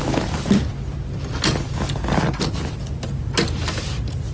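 Plastic marble-run pieces clicking and knocking as the assembled tower is handled and turned around, with four sharp clicks and light scuffs between them over a faint low hum.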